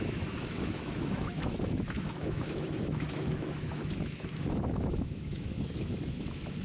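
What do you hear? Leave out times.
Wind buffeting the microphone on open water, gusting unevenly with several stronger surges, over a faint steady low hum.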